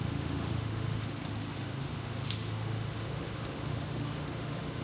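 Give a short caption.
Steady rain falling on wet asphalt.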